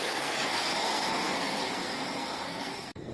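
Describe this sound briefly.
Jet engine noise from an F/A-18 Super Hornet on the carrier flight deck.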